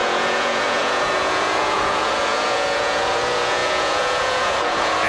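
V8 engine of a NASCAR Pinty's Series stock car, heard from the in-car camera at racing speed, its note rising slowly as the car accelerates. The engine sound changes abruptly a little after four and a half seconds in.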